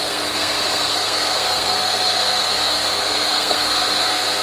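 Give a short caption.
Bosch Easy Aquatak 120 pressure washer's electric motor and pump running steadily with a high whine.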